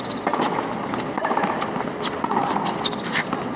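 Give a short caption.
A tennis rally on a hard court.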